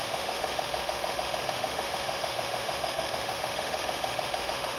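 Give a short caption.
Diesel engine of a 2000 Peterbilt 378 day-cab tractor idling steadily.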